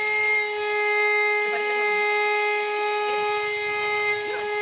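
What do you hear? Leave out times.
Handheld vacuum cleaner's motor running with a steady high whine as its nozzle sucks up loose granules, with a few faint ticks.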